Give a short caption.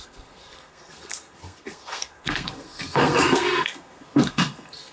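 Tableware handled at a dinner table: bowls, plates and chopsticks knocking and clinking in several separate clatters.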